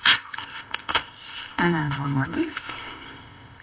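Craft paper punch clicking sharply as it cuts through cardstock, with paper crinkling, in the first half-second, then a few lighter ticks. About one and a half seconds in comes a brief voiced hum whose pitch dips and rises again.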